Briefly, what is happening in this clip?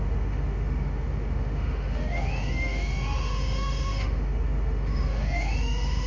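Electric motors of two small brushless underwater thrusters whining as they run out of water on remote control. Early on a whine winds down and falls in pitch. Later the motors repeatedly spin up with a rising whine, hold speed briefly and cut off, about seven short bursts over a steady low hum.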